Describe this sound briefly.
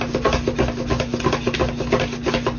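Potato pushed in a hand guard back and forth over a mandoline slicer's blade, set to thin slices.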